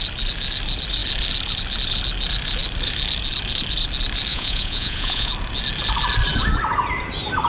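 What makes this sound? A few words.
insects and birds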